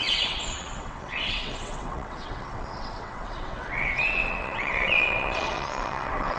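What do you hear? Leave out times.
A songbird singing two short phrases of rising chirps and whistles, over a steady low background rumble of outdoor noise.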